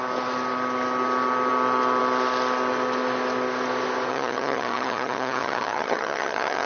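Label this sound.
boat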